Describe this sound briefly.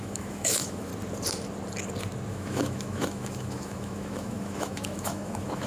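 Close-up chewing of crispy fried food.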